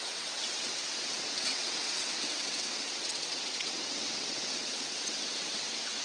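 Steady, even rush of ocean surf.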